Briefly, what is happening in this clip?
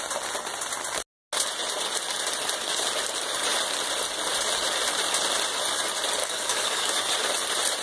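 Steady heavy rain falling and pattering on a concrete patio and a stainless steel gas grill.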